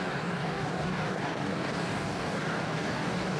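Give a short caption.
A pack of Honda-powered quarter midget race cars lapping a small oval, their small single-cylinder four-stroke engines droning steadily together.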